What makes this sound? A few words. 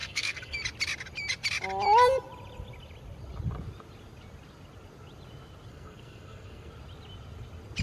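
crane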